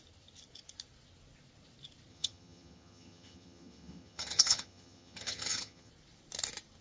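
A few light metal clicks as the small parts of a brass automatic center punch are handled, then four short rasping bursts, each about half a second, as its threaded brass cap is turned off the knurled body, metal threads grating.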